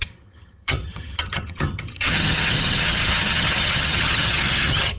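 Cordless impact driver hammering for about three seconds as it tightens the strut-to-knuckle bolt, then stopping suddenly. A few light clicks and knocks come before it, as the socket is fitted onto the bolt.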